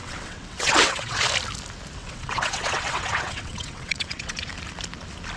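Water splashing and sloshing close by in short bursts, about half a second in, around two and a half seconds in and again near the end, with scattered drips in between, over the steady hiss of heavy rain.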